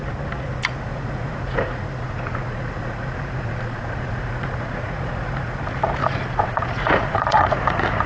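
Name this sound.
outboard motor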